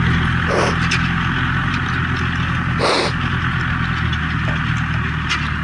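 John Deere 2555 tractor's diesel engine running steadily while pulling a disc harrow, a low drone whose pitch shifts slightly about four seconds in. A short, loud puff of noise close to the microphone about two and a half seconds in, with a fainter one about half a second in.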